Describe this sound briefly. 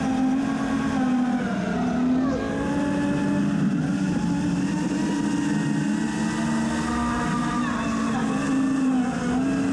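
Home-built FPV quadcopter's motors and propellers whining, the pitch rising and falling with the throttle.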